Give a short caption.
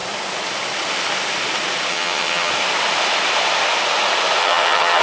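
Heavy surf stirred up by an approaching typhoon, breaking and washing up a beach.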